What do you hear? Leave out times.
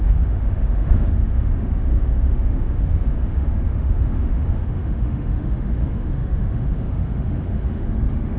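Steady low rumble of building demolition work with heavy machinery running.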